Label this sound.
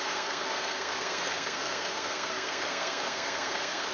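combine harvester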